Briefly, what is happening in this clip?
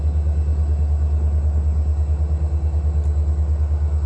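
EMD GP40-2 diesel locomotives running close by with a loud, steady low rumble.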